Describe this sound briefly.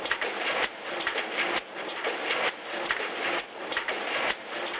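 Automatic wire mesh resistance-welding machine running.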